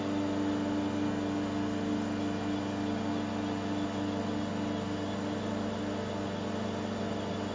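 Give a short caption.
Okuma MX-40HA horizontal machining center running: a steady mechanical hum made of several held tones, with no change in pitch or level.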